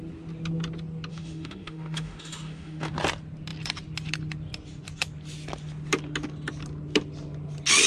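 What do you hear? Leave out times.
Light clicks and knocks of bits and tools being handled.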